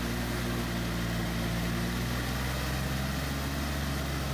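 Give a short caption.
Yanmar EF393T four-wheel tractor's diesel engine running steadily under load as it pulls a rotary tiller through wet paddy mud, its pitch shifting to a new steady level a few times.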